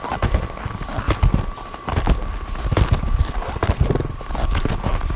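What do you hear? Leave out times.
Ski touring steps up a snow track: skis sliding and crunching in the snow, with irregular knocks from the bindings and pole plants, a few much louder than the rest. A faint steady thin whine runs underneath.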